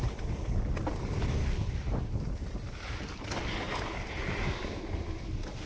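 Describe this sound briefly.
Mountain bike descending a rough forest trail: wind buffets the camera microphone over the rumble of tyres on dirt and roots.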